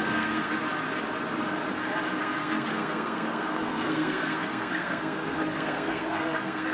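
A field of GT3 race cars on the opening lap, many engines at racing revs overlapping into one continuous, loud drone as the pack streams through a corner.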